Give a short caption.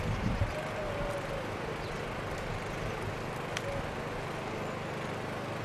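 Steady, even background noise of open-air ambience.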